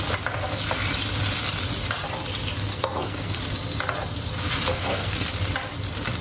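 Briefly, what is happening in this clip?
A spoon stirring chicken pieces in broth in a metal pan, with irregular light scrapes and clinks against the pan over a steady hiss from the hot pan.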